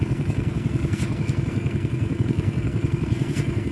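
A small engine running steadily at a fast, even chug, with two brief hisses over it, about a second in and near the end.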